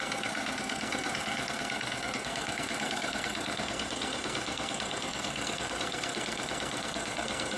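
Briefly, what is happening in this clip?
Small homemade two-cylinder double-acting steam engine running fast with a rapid, even beat, belt-driving a small DC motor as a generator under a light electrical load that makes it work a little harder.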